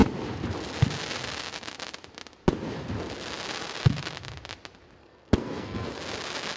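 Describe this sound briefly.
Firework cake firing shot after shot.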